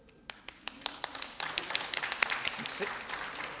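Crowd applause: a few scattered claps about half a second in, building into denser clapping.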